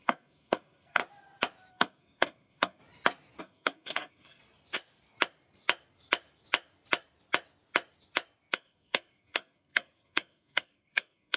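Hand hammer striking a red-hot katana blade on a steel post anvil, with sharp blows in a steady rhythm of a little over two a second: the blade being forged hot.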